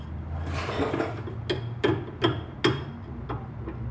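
Adjustable wrench working a BMW E46's inner tie rod loose at the steering rack: a short metal scrape about a second in, then four sharp metallic clicks in quick succession and a fainter one as the wrench is repositioned and turned.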